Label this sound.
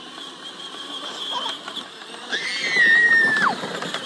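child squeal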